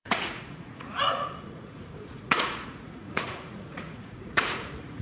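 Pitched baseballs popping into catchers' mitts during bullpen pitching practice: three sharp pops, the second and third about a second apart. A short call comes about a second in.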